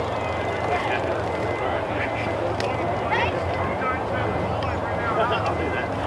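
Distant, scattered shouts and calls from players and spectators across an open football field, over a steady low hum.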